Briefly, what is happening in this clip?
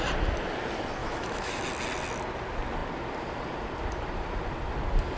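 Spinning reel being cranked steadily to reel in a hooked fish, its gears whirring faintly under a steady wind-like rush.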